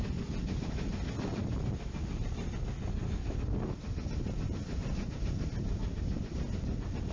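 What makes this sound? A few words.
steam train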